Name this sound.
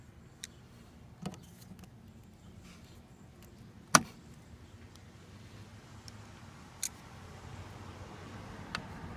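pliers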